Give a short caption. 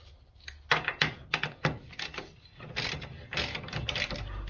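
Hand ratchet clicking in short back-and-forth strokes as a socket backs off a ball-joint stud nut on a steering knuckle.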